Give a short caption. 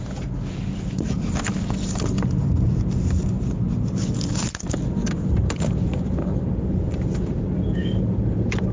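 Steady engine hum heard from inside a van's cab.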